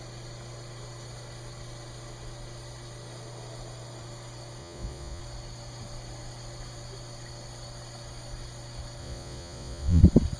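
A steady low hum. About ten seconds in comes a short burst of low, rumbling knocks.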